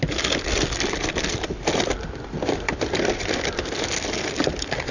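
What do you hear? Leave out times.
Close, irregular crinkling and rustling with small crackles: handling noise while fishing tackle is changed between rigs.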